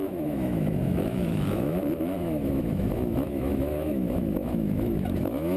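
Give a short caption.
Kawasaki KX250F's four-stroke single-cylinder engine revving hard under racing throttle, its pitch climbing and dropping again and again as the rider accelerates and backs off. Heard up close from on board the bike.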